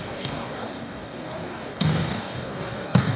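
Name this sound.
whistle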